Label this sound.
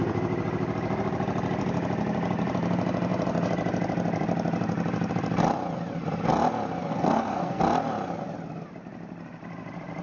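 motorcycle engine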